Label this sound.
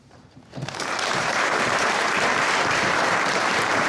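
applause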